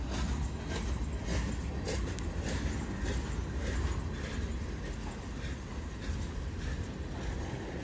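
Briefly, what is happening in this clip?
Freight cars of a slow-moving manifest train rolling past: a steady low rumble of steel wheels on rail.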